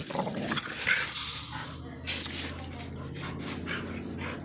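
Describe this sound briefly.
Two dogs playing and moving about, with irregular scuffs and clicks and occasional dog whimpers.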